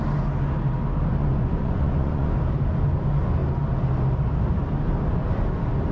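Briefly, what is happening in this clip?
Loud, steady drone of a ship's machinery and ventilation fans on deck: an even low hum with a thin steady whine above it.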